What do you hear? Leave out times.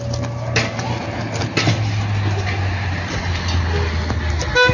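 Hollow concrete blocks being set on a wall: scattered sharp knocks and scrapes. Faint voices and a low hum run underneath.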